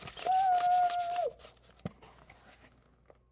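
A woman's drawn-out 'ahh' of mock disgust, held on one pitch for about a second, over clicks and rustling from handling a cardboard novelty book with moving parts. A single soft knock comes about two seconds in.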